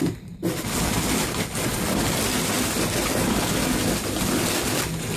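Plastic protective bag around a computer monitor rustling and crinkling as it is handled in its foam packing, starting about half a second in.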